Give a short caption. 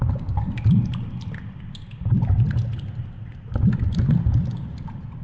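Underwater churning as a polar bear swims, heard muffled through the pool's viewing window.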